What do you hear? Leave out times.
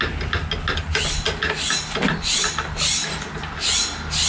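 Ratchet wrench clicking as a 7/16 bolt is backed out of the ignition coil mount.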